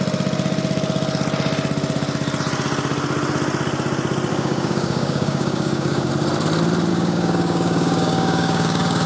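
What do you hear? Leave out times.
Gravely 8163B garden tractor's 16 HP engine running steadily on a freezing day, still cold after a hard cold start.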